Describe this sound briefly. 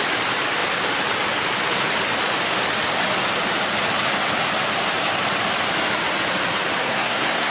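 Waterfall cascades rushing steadily: a constant loud hiss of falling water, unchanging throughout.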